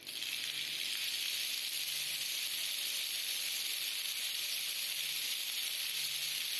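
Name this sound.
hiss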